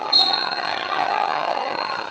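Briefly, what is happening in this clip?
Hall crowd voices.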